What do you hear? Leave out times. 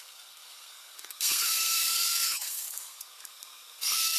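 Personal blender pulsing a cup of green herbs for pesto.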